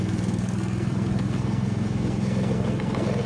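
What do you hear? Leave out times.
Small engine of a ride-on miniature railway locomotive running steadily at a constant speed under load.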